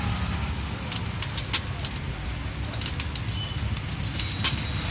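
A wood fire under a griddle stove crackling, with irregular sharp pops and clicks over a steady low rumble; the strongest pops come about one and a half seconds in and near the end. Steel plates being handled may add some of the clinks.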